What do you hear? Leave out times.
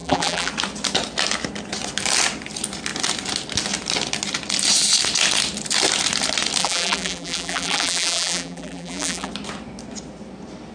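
Force of Will trading-card booster pack being torn open and crinkled by hand.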